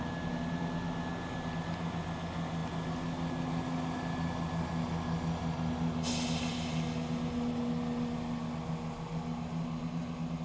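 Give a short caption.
Diesel multiple unit's underfloor diesel engines idling with a steady drone. After a sudden break the drone is louder.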